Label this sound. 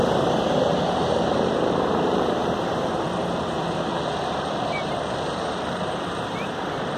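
traffic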